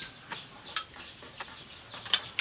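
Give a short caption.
Outdoor insect ambience.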